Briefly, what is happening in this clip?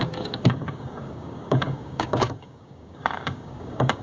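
Irregular small sharp clicks and ticks, about a dozen spread unevenly, from plastic wire nuts and thin low-voltage thermostat wires being handled and twisted by hand.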